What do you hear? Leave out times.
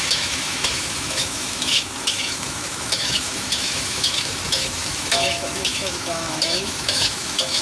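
Okra and carrot stir-frying in a wok: a steady sizzle with repeated scrapes and clinks of a metal spatula against the wok.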